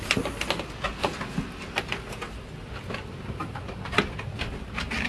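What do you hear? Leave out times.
Claws of Jindo dogs clicking and tapping irregularly on a wooden deck as they get up and walk, over a low steady rumble.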